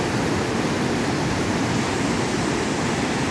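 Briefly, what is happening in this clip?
Fast-flowing mountain river and waterfall rushing steadily: a constant, even wash of white water over rocks.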